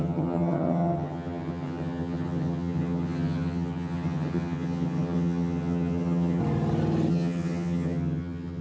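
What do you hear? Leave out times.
Cars in slow cruise traffic driving past, with a steady low engine rumble.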